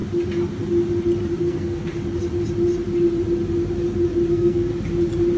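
Steady mechanical hum with one constant low tone and a rumble beneath it, with a few faint light clicks.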